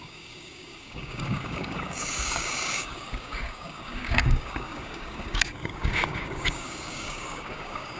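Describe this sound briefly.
Underwater sound of scuba divers breathing through their regulators.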